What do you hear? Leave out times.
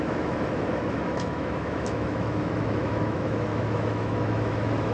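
Steady rumble of idling diesel semi-truck engines.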